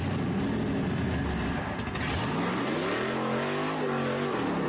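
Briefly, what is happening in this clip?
LS V8 of a lifted Chevy Silverado mud truck revving hard as the tyres spin and churn through deep mud.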